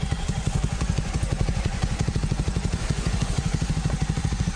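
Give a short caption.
Jawa motorcycle's 293 cc single-cylinder engine idling steadily through its twin silencers, freshly started, with an even, rapid firing beat.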